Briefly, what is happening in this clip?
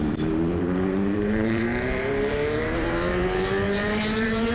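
Kawasaki Z900 inline-four engine pulling hard at full throttle, its pitch rising steadily through one long gear.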